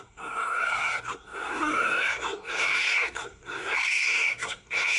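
Newborn baby crying hard: a string of about five high-pitched wails, each about a second long, broken by short gasps for breath.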